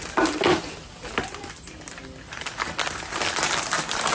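Plastic mailer bags crinkling and rustling as parcels are unpacked. There are two sharp, loud crackles under a second in, a brief lull, then light continuous rustling from about three seconds in.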